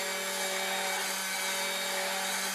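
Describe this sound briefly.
Snapmaker A350 CNC spindle running steadily with a constant hum while its bit carves a wooden board.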